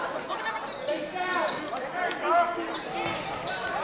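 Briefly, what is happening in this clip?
Basketball dribbled and bouncing on a hardwood gym floor during play, with spectators and players talking and calling out, echoing in the gym.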